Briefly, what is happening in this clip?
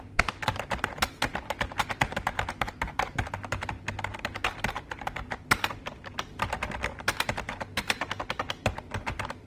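Typing on a computer keyboard: a fast, irregular stream of key clicks.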